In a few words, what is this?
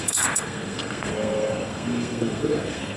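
cup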